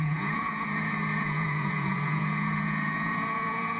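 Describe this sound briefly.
Car-cross buggy's motorcycle-derived engine heard from on board at racing revs on a dirt track.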